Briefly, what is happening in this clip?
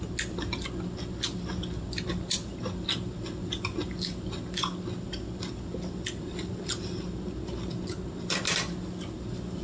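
Close-miked chewing and crunching of crisp cucumber and seaweed from a cold cucumber-seaweed soup. Short, sharp crunches come at irregular intervals, with wet chewing between them.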